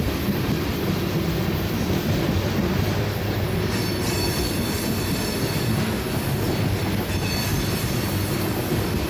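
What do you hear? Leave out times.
BNSF freight train's boxcars and tank cars rolling past close by: a steady rumble and rattle of wheels on the rails.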